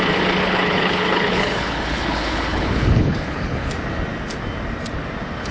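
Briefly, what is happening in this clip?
Heavy vehicle engine running.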